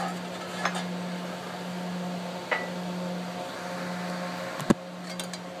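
Metal clinks and knocks as a dimple die and an 18-gauge steel gusset are handled and taken out of a press: a few light clicks, one short ringing clink, and one sharp knock near the end, followed by small clicks. A steady hum runs underneath.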